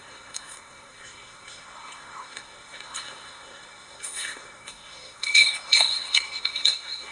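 Metal spoon clinking and scraping against a ceramic bowl while scooping food: a quick run of sharp, ringing clinks lasting about two seconds, starting about five and a half seconds in.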